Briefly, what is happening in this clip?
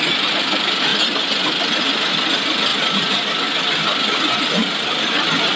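Automatic continuous frying line running: a steady, loud, even rush of machine noise that does not change.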